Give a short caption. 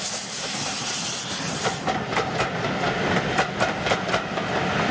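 A three-cylinder LNER K4 2-6-0 steam locomotive working a passenger train and approaching, its steam exhaust growing steadily louder as it draws near.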